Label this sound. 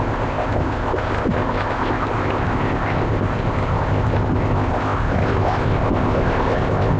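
waves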